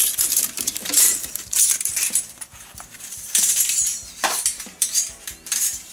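Long steel clock mainspring being handled and uncoiled by gloved hands: the metal strip clinks, rattles and scrapes against itself in irregular bursts, growing quieter near the end.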